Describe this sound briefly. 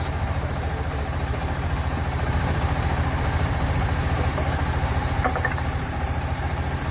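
Band sawmill running steadily, its vertical band saw blade cutting lengthwise through a mahogany log. A low machine hum sits under the high hiss of the cut.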